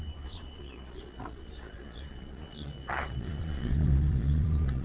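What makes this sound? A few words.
birds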